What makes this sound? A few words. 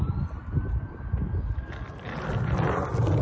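skateboard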